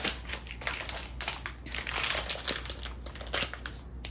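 Plastic packaging crinkling and rustling unevenly as blind-box toy parts are handled, with small clicks mixed in, busiest about halfway through.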